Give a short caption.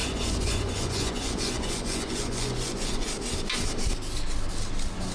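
Steel wool scrubbing the wet, rusty steel barrel and receiver of a K98 Mauser rifle in quick back-and-forth strokes, rubbing off the oxide loosened by boiling.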